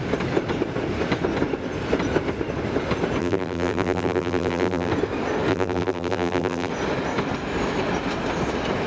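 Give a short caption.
Freight train wagons rolling past at speed, a steady rumble of steel wheels on rail with a clickety-clack over the rail joints.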